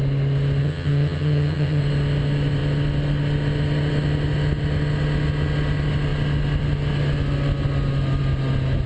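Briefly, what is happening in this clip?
Motorcycle engine running at a steady cruise.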